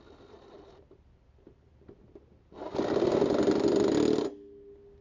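Cordless 18V impact driver running in a push mower's blade bolt. A short free spin cuts off about half a second in, then after a pause comes about a second and a half of loud, rapid hammering as the tool's impact mechanism drives the bolt tight. A faint steady hum lingers for a moment after it stops.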